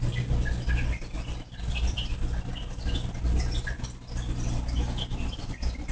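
Running fish-tank equipment: a steady low hum with a scatter of small water drips and bubble pops.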